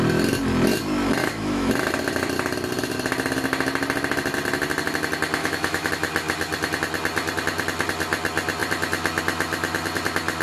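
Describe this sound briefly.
Yamaha RX-King's two-stroke single-cylinder engine idling steadily through an aftermarket Altech C20 exhaust.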